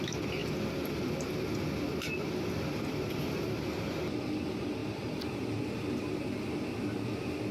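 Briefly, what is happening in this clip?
Samosas deep-frying in hot oil in a kadai: a steady sizzle and bubbling, over a faint steady hum, with a few sharp clinks of a metal slotted spoon against the pan.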